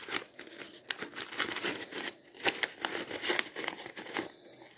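Folded origami paper crinkling and rustling as hands fit paper modules together, a run of small irregular crackles. It goes briefly quieter near the end.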